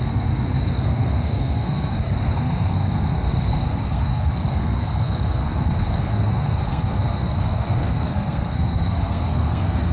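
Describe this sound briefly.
Insects trilling on one steady high note without a break, over a faint low rumble.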